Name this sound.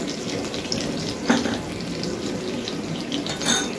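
frying food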